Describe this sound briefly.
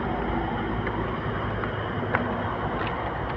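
Steady hum and rush of road traffic from a nearby highway, with a few faint clicks.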